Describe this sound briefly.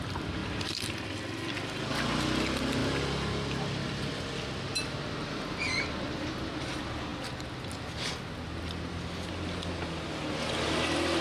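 Road traffic beside a street stall: a steady low rumble.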